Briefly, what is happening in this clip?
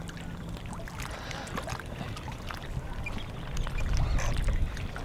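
Wind rumbling on the microphone.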